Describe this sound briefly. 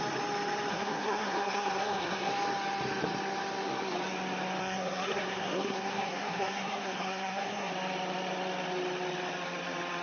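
Small battery-powered portable juice-cup blender switching on and running, its blade chopping chunks of strawberry, carrot and ice into juice.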